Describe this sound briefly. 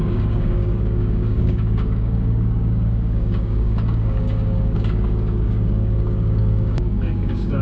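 A 3-tonne JCB mini excavator's diesel engine running steadily under load, heard from inside the cab, with tones that shift in pitch as the arm works.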